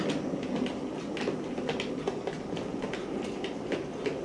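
Hattons OO gauge Andrew Barclay 0-4-0 saddle tank model locomotive running with a short train of mineral wagons. A steady motor and running hum, with irregular clicks and ticks from the wheels on the track.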